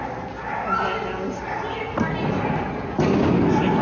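Agility teeter board banging down onto the arena floor under a running dog, a loud sudden thud about three quarters of the way in that rings on in the big hall. Voices are heard throughout, with a sharp click a little before the bang.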